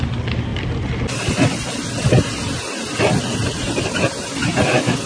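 Kitchen faucet running into a stainless-steel sink, setting in suddenly a little over half a second in, with a few light knocks.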